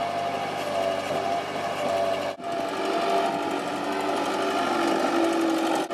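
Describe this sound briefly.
Hyundai HSL650-7 skid steer loader's diesel engine running as the machine drives and digs. The sound changes abruptly several times.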